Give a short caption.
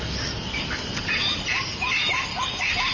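Wild outdoor ambience of small animal calls: a run of short, repeated chirps.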